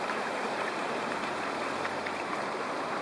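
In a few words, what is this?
noise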